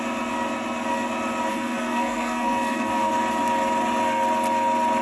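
Stainless steel electric meat grinder running steadily with a constant motor hum, grinding venison and pork fat trimmings.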